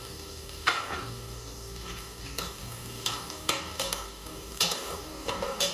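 Food sizzling in a pan as it is stirred, with a metal spoon clinking and scraping against the pan about eight times.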